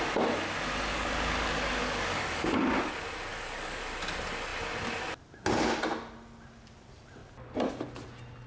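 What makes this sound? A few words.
car hood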